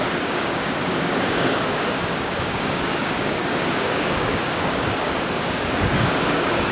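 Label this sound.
sea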